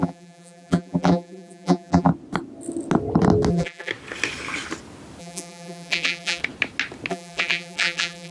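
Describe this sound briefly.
Long acrylic fingernails tapping quickly and irregularly on a hard plastic face mask and on a thick stack of paper, close to the microphones.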